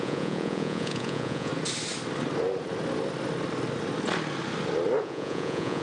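A vehicle engine running steadily, with a short hiss about one and a half seconds in.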